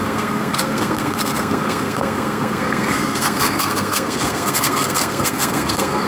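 Small paintbrush dabbing and scratching gouache onto toned paper: faint clusters of short scratchy strokes starting about half a second in, with one sharper tick about two seconds in, over a low steady hum.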